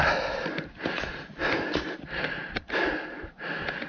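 A hiker breathing hard in quick, even puffs close to the microphone, with a few sharp knocks mixed in.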